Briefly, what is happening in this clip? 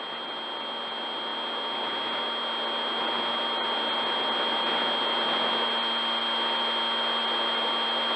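Bixler foam RC plane's electric pusher motor and propeller whining over rushing wind, picked up by the onboard camera.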